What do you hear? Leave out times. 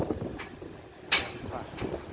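Engines of a bow-ramp ro-ro vessel running as it comes in toward the shore: a steady low rumble under wind noise on the microphone.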